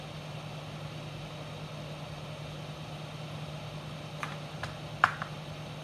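Four quick clicks and taps of small parts being handled on a workbench, bunched together about four and a half to five and a half seconds in, the third the loudest. Under them runs a steady low hum with hiss.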